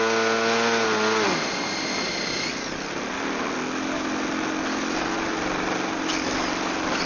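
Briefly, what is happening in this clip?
Laser 160 inline twin four-stroke glow engine of a large-scale model P-51 Mustang running at a steady high throttle.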